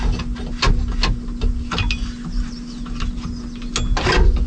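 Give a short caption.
Screwdriver and hand work on a truck's dashboard while the air brake valve is fitted.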